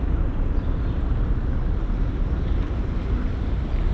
Berlin: Vermessungspunkt Friedel- / Pflügerstraße - Klangvermessung Kreuzkölln ::: 05.07.2013 ::: 18:27
Berlin, Germany